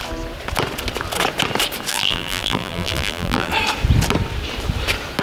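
Basketball dribbled on an asphalt court, a string of uneven bounces mixed with sneaker footsteps.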